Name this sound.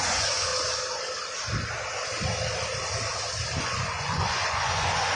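road traffic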